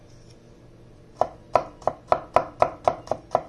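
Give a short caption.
Chinese-style cleaver chopping rapidly on a bamboo cutting board.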